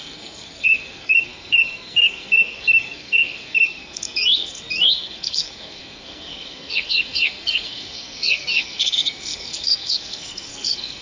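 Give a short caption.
Birds singing: phrases of short, quick, high chirps repeated in runs, with a few rising whistled notes and pauses between the phrases.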